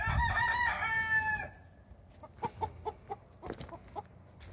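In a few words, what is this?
chicken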